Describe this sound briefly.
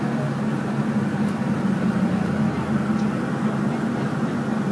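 Saab 340B's turboprop engines and propellers droning steadily at taxi power, heard from inside the cabin.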